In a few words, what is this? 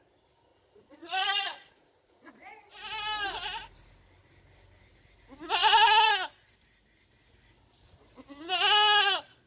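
goat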